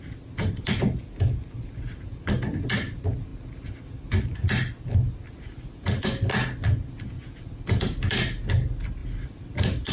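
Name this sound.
safe lock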